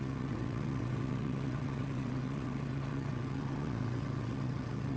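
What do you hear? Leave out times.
Small engine of the vehicle carrying the camera, running at a steady cruising speed with an unchanging pitch.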